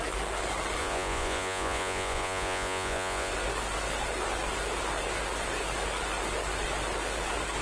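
Steady FM receiver static: an even hiss from a software-defined radio tuned to the ISS 145.800 MHz downlink while no voice is being transmitted.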